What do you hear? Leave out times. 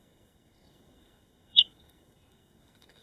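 A Baltimore oriole splashing as it bathes in a shallow bird bath.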